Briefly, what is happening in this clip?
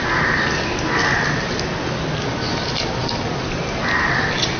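Raw chicken pieces being seasoned by hand.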